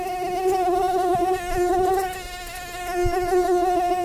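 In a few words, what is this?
insect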